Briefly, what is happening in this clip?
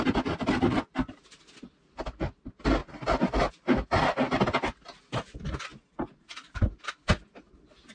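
Japanese pull saw cutting into a wooden rail, in runs of quick sawing strokes with short pauses between, and a few sharp clicks.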